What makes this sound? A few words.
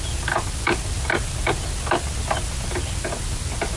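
screwdriver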